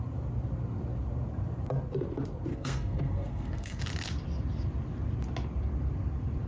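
Small handling sounds over a low room hum: a few clicks and taps, then a plastic sticker sheet crinkling briefly as stickers are peeled off it with tweezers, about four seconds in.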